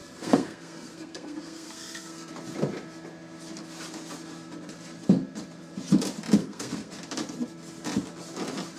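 A white plastic incubator lid and egg trays being handled and set in place: scattered knocks and clatter of plastic, several close together about six seconds in, over a steady low hum.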